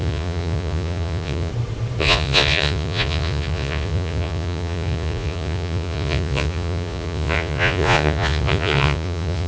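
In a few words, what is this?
sandwich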